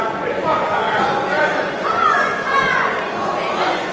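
Ringside voices shouting and calling out high-pitched encouragement to the boxers, several at once, loudest about two seconds in.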